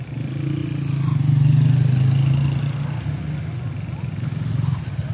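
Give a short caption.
City street traffic.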